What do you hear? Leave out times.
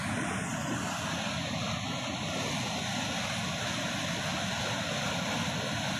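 Rising floodwater surging over a concrete dam weir: a steady, unbroken rush of turbulent muddy water.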